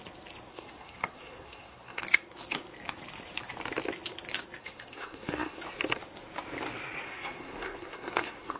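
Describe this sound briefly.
A Virginia opossum chewing crunchy taco shell.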